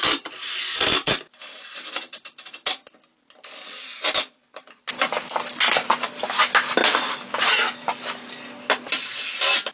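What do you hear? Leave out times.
Cordless drill-driver driving pocket-hole screws through a mahogany apron into a table leg in a few short runs, mixed with many sharp clicks and knocks of clamps and parts being handled.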